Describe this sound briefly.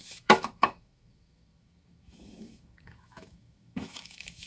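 Product packaging being opened by hand: irregular spells of rustling, crinkling and tearing of plastic wrap and paper.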